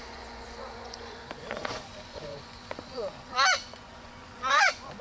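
Canada goose honks: a few faint, short calls, then two loud honks about a second apart near the end, each breaking sharply upward in pitch.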